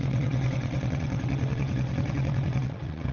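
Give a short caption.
Toyota Hilux engine idling with a steady, rhythmic exhaust pulse while it pours white smoke, a sign of a blown head gasket or a damaged piston, as the owners think.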